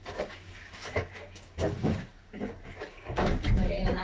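Household handling noises: a few light knocks and clicks, then heavier low thumps near the end, with the knock-and-thump character of a cupboard or door.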